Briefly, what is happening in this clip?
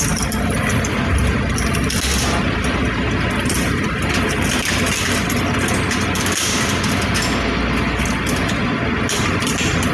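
Keys jangling, with scattered light clicks and rattles as a cabin door's lever handle and lock are worked.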